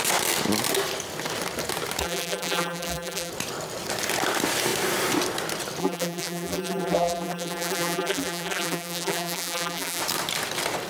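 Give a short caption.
Food-prep noises as potatoes are cut and handled on cutting boards: irregular rustling, scraping and light knocks.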